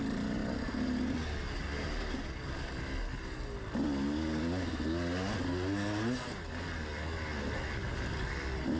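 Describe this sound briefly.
Off-road dirt bike engine being ridden hard over a cross-country course, its pitch climbing and dropping over and over as the throttle is opened and shut, over a steady low rumble.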